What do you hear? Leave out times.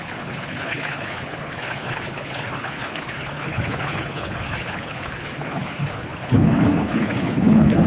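Mountain thunderstorm.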